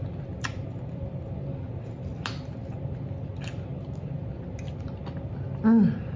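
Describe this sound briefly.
A person chewing food with the mouth closed.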